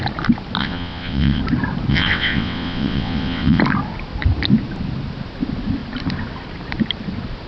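Muffled underwater sound heard through a camera's waterproof housing: a steady low rumble with scattered small clicks and short high pips of air bubbles, the loudest click about half a second in and another near four seconds.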